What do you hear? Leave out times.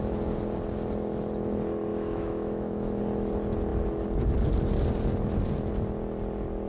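STH-10 outdoor warning siren sounding a steady tone, made of many notes at once and holding one pitch throughout.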